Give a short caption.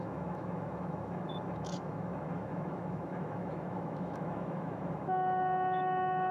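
3TE10U diesel locomotive approaching, its two-stroke diesels making a steady low rumble.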